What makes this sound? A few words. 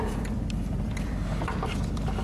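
hand tools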